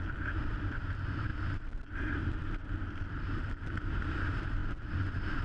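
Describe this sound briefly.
Steady wind rush and deep rumble buffeting the skier's camera microphone while skiing down through powder snow, with the skis hissing through the snow in uneven surges.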